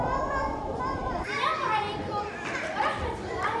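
Children's voices talking in a large hall, indistinct and overlapping, with the sound changing abruptly about one and a half seconds in.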